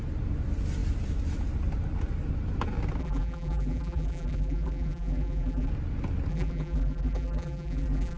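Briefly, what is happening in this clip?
Steady low rumble of a coach running, heard from inside its passenger cabin.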